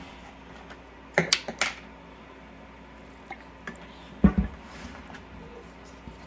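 A few short clicks and knocks, then a heavier dull thump about four and a half seconds in, like things being handled and set down on a kitchen counter.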